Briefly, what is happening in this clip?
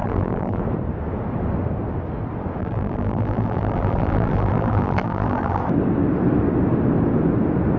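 Loud, steady city street noise of passing traffic.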